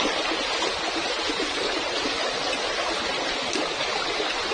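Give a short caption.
Shallow stream flowing and trickling over rocks, a steady rush of water, with a few faint clicks now and then.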